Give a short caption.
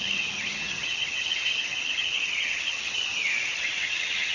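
Forest ambience.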